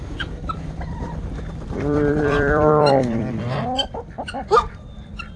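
A mixed farmyard flock of geese, guinea fowl and chickens calling: short clucks and chirps throughout, and one long drawn-out call of about two seconds beginning about one and a half seconds in that drops in pitch as it ends.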